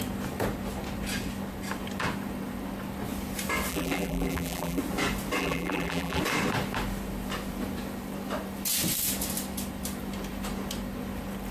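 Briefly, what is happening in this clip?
Metal kitchen tongs clicking and clinking against a plastic tub and bowls while chicken pieces are dredged in flour. Irregular, scattered clicks, some ringing briefly.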